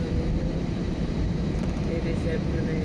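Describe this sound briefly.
A jet airliner's turbofan engines at taxi power, heard from inside the cabin over the wing: a steady low rumble with a faint high whine, and no change in power.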